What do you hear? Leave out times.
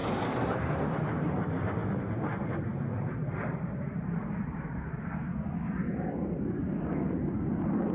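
Fighter jet flying overhead, its jet engine noise loud and continuous throughout.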